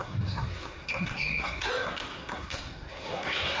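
Table tennis rally: the celluloid-type plastic ball clicks sharply off bats and table in a quick, irregular series, with a few short squeaks of shoes on the court floor. The point ends about three seconds in, and crowd applause rises near the end.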